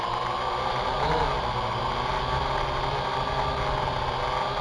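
Syma X8HG quadcopter in the air: its motors and propellers give a steady, loud whine, heard close up through the drone's own onboard camera. The pitch briefly dips and rises about a second in as the motor speeds adjust.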